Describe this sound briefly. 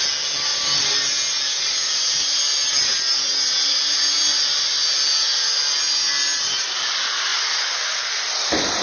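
Angle grinder with a thin cutting disc slicing steadily through a galvanized steel sill repair panel, a continuous high screech.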